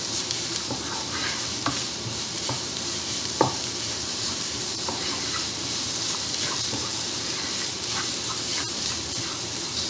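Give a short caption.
Sliced onions sizzling in hot oil in a frying pan as they are stirred with a wooden spatula, which gives scattered taps and scrapes against the pan.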